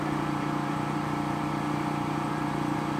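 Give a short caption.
Electric water pump motor running with a steady hum, still pumping while the rooftop barrels fill, before the bottle float switch cuts it off.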